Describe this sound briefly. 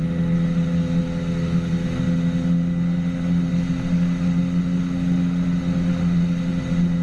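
The engine and pusher propeller of a Polaris flying boat microlight running steadily in cruise flight. It is a constant drone that wavers slightly in pitch, with wind rushing over the microphone.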